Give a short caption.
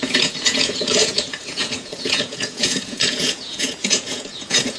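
Light, irregular clicks and scrapes of hands handling the metal housing and bolts of an Anauger vibratory pump as it is put back together.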